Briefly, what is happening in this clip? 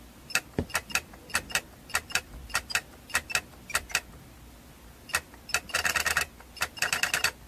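Small plastic stacking figure toy clicking and rattling as it rocks: sharp clicks in quick irregular runs, with three dense rattling bursts.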